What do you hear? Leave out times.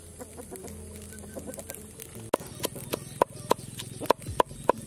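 Heavy cleaver chopping garlic on a wooden chopping board.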